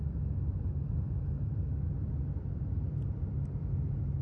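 Steady low rumble of a car driving along a highway, heard from inside the cabin: road and engine noise.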